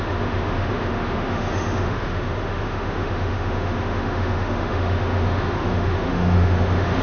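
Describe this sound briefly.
Scania R650's V8 diesel engine running steadily under the crane's hydraulic load.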